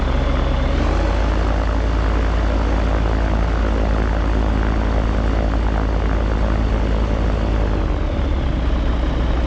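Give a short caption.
Ranger gyrocopter's engine and pusher propeller running steadily while the gyro taxis.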